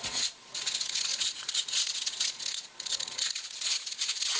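Rustling and scraping of 2011 Topps baseball cards and a foil-wrapped card pack being handled and slid across a tabletop, in uneven spells with brief pauses.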